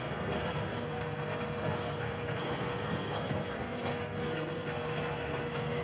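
Steady mechanical hum of fairground machinery, engine-like, with a steady whine held through it over a dense background din.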